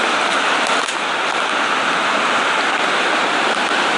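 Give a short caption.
Sharp, irregular wooden knocks as a chunk of wood is used as a mallet to strike sticks, about fifteen blows with pauses between, over a steady rush of surf.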